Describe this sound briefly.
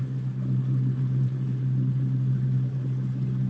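A boat's outboard motor running at a steady cruising speed, a constant low drone over water rushing past the hull.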